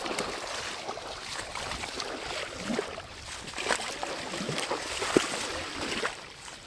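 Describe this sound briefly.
Bare feet wading through a shallow, stony river, each step splashing, over the steady run of the flowing water.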